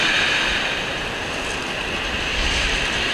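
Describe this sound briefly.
Surf breaking and washing up a shingle beach, a steady wash of noise that swells and eases.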